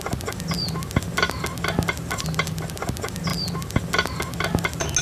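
Wooden chopsticks stirring shrimp-paste dipping sauce in a ceramic bowl, a quick uneven run of light clicks as they knock the bowl, sharper near the end. A small bird chirps a couple of times in the background.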